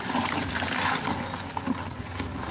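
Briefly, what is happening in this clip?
Live crabs clattering in a plastic bucket as a hand rummages among them: shells and claws click and scrape against each other and the bucket wall, with irregular sharp clicks and rustles.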